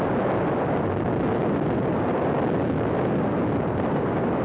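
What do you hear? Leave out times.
Steady rush of wind buffeting the microphone in the open cockpit of a flex-wing microlight trike gliding down on approach.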